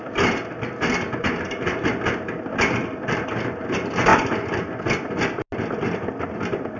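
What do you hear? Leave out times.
Sewer inspection camera equipment clattering as the camera is worked through a sand-laden drain line: a dense, irregular run of knocks and rattles over a steady mechanical noise.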